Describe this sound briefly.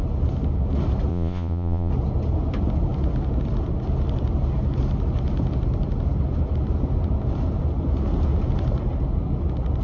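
Volvo B8L double-decker bus with its Volvo D8K diesel engine running steadily under way, heard from inside as a constant low rumble of engine and road noise.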